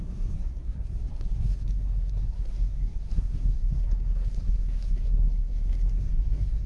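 Steady low rumble of a car driving along a concrete road, heard from inside the cabin: tyre and engine noise with no sharp events.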